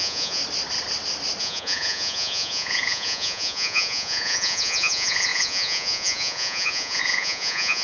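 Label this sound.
frogs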